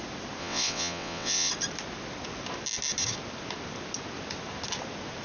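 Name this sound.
soldering iron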